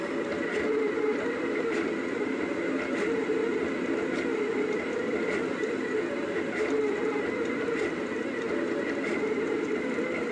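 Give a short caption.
Rostock delta 3D printer running: its stepper motors give a steady whirring whose pitch shifts with each move of the print head, with faint clicks throughout.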